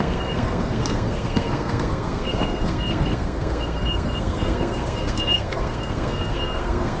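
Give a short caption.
Railway station platform ambience: a steady low rumble of trains, with a thin high tone that comes and goes in short dashes.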